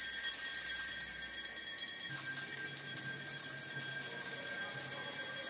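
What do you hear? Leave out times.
Bells ringing rapidly and without pause, a shrill, steady metallic jangle.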